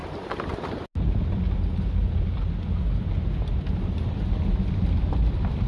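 Car tyres crunching over a loose gravel mountain track with scattered stone clicks. About half a second in, an abrupt cut gives way to a loud low rumble of wind buffeting the microphone over the car's road noise. That rumble breaks off in a brief dropout near the end.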